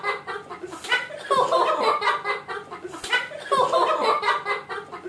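Several children laughing hard in repeated fits of rapid giggling, with one sharp smack a little past halfway.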